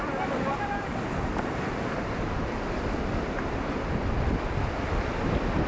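Fast river water rushing and splashing around an inflatable raft, a steady loud wash with wind buffeting the microphone.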